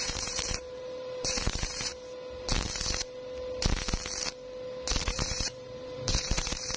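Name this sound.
welding arc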